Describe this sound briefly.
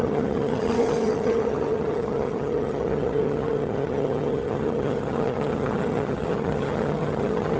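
Motorcycle engine running at a steady cruise under a steady rush of wind and road noise.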